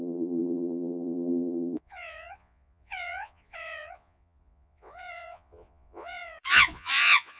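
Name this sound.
cat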